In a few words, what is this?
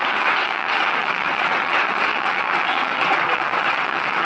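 applause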